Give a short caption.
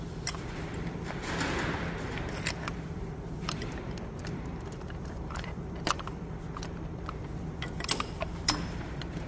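Metal tools and clutch parts clinking and scraping at irregular intervals as a tractor clutch is assembled, over a steady low hum.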